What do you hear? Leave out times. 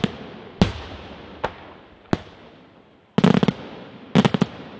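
Daytime aerial fireworks: a long run of loud bangs from shells bursting overhead, often two or three in quick succession, each with a short echoing tail.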